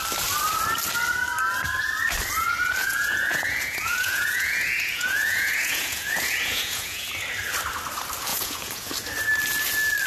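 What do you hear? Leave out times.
Southern yellow-cheeked gibbons singing: a series of rising whooping notes, each climbing higher and faster and coming closer on the last.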